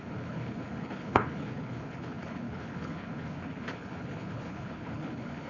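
A kitchen knife knocking once, sharply, on a wooden cutting board while cutting zucchini, about a second in, with a second knock at the very end, over a steady low hiss.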